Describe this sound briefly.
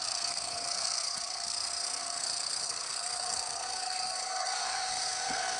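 Wood lathe running while a 5/8-inch spade bit in the tailstock drill chuck bores into a spinning mesquite blank: a steady motor hum.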